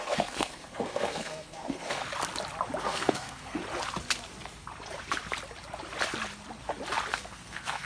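River water splashing and sloshing, with many irregular small splashes over a steady hiss of moving water.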